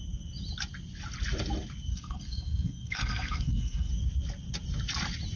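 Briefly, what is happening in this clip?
Water splashing and sloshing.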